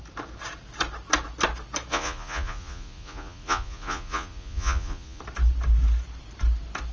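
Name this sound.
knocking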